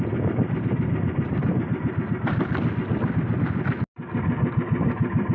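Engine of a small motorized fishing boat running steadily under way, a dense low rumble with a rapid pulse. The sound cuts out for a split second about four seconds in.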